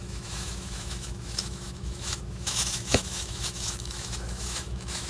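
Scissors snipping at the crocheted yarn cover of a hacky sack: faint cuts and rustling, with one sharper snip about halfway through.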